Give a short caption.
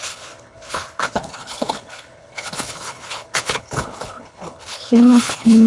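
Cardstock being bent by hand and creased along its score lines, rustling and crinkling with many small clicks and taps.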